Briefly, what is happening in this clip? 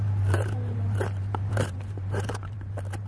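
Small kindling fire of dry twigs and bark crackling as it catches, with irregular sharp snaps and pops.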